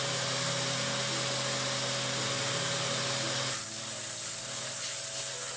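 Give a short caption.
Electric disc sander running steadily, sanding end-grain wood samples on a 500-grit foam abrasive disc, with a constant motor whine.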